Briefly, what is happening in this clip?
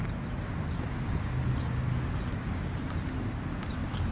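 Steady low outdoor rumble.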